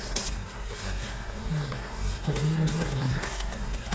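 Computer keyboard keys clicking in scattered keystrokes as a terminal command is entered and a password typed. A short low hum a little past the middle is the loudest sound.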